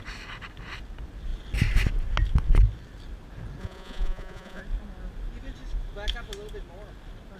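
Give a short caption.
Boots scuffing and scraping on loose dirt and stones as a heavy BMW GS adventure motorcycle is pushed backward down a trail by hand.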